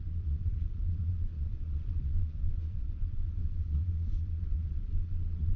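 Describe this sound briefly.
Steady low rumble of a passenger train running at speed, heard from inside the carriage: the wheels on the rails and the car's running gear, with a few faint light ticks now and then.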